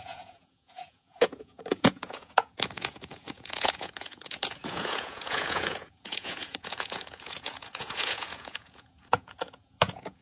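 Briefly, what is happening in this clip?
Plastic zip-lock pouches crinkling and being torn open, with dry cat treats rattling and clicks from a plastic storage canister's lid, in a dense run of short crackles and clicks.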